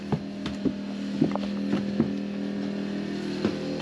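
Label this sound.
generator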